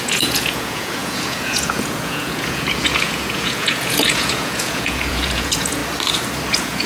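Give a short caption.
Close-up eating sounds: a person chewing pasta, with sharp clicks of a metal fork against a ceramic bowl, a few louder ones scattered through.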